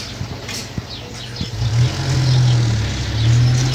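Small birds chirping in short high calls, then about two seconds in a low, steady engine drone comes in and becomes the loudest sound.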